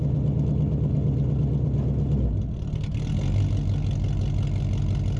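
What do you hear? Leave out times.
Muscle car engine idling steadily, recorded in a large room.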